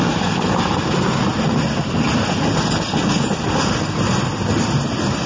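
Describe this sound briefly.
Freight train's tank cars rolling past: a steady rumble of steel wheels on the rails, with scattered clicks and clanks.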